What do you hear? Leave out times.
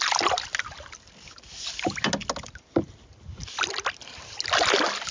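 Lake water splashing and sloshing in uneven bursts as a big musky is held in the water beside the boat.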